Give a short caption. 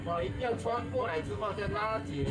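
Mostly speech.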